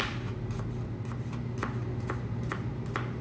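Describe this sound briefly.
Kitchen knife dicing an onion on a plastic cutting board.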